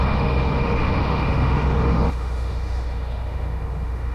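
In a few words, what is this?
motor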